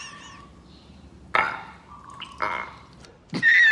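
A mostly quiet stretch with two brief sounds in the middle. About three and a half seconds in, a man's loud, high, wavering laugh starts: a laughing meme clip edited in.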